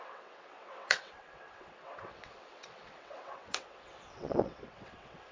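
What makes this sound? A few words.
screwdriver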